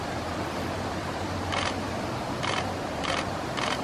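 A camera shutter clicking four times in the second half, at uneven intervals, over a steady low background hum.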